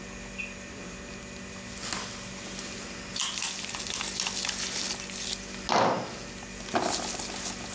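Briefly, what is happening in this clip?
Handling of a glass nail-polish bottle and its brush over a magazine page: a run of small clicks and taps.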